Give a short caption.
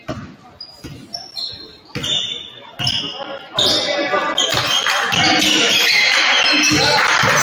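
A basketball bouncing on a hardwood gym floor in a large, echoing hall.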